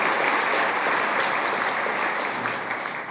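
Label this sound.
applause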